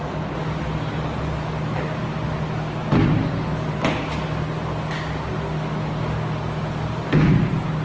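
Box jumps onto a wooden plyo box: two heavy landing thumps about four seconds apart, each followed a moment later by a lighter thud, over a steady low hum.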